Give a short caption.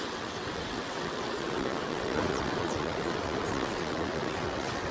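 Steady outdoor ambience of wind and ocean surf breaking on rocks below a sea cliff, swelling and easing gently, with a few faint high ticks.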